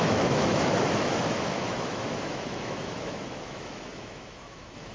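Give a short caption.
Waves breaking on a shore.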